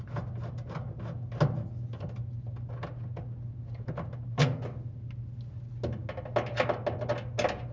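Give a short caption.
Screws being backed out of a plastic dryer lint-filter cover with a screwdriver and the cover being handled.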